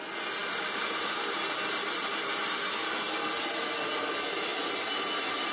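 Compressed-air venturi vacuum pump hissing steadily as shop air blows through it, with the air compressor that drives it running along with it. It dips briefly at the start as the manifold's low-side valve is opened, then runs steady, drawing a vacuum on the car's AC system to pull out moisture.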